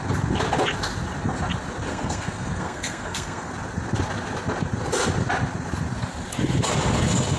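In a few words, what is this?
hair dryer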